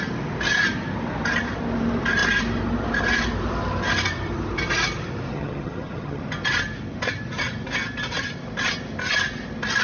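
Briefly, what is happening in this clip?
A hand tool scraping across a sidewalk in repeated strokes, clearing caked grime and debris, each stroke a sharp scrape-and-knock.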